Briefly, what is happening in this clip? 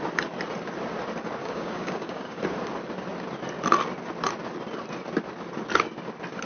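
A person chewing raw fish close to the microphone, with many irregular sharp mouth clicks and smacks.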